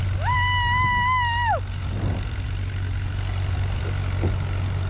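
Steady low rumble of a tractor-towed sled ride over snow. About half a second in comes one high, held shriek lasting over a second, rising at the start and dropping away at the end.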